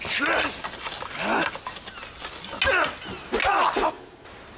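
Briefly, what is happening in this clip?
Two men shouting and grunting in short, forceful cries as they spar with wooden swords, with several sharp wooden clacks as the swords strike.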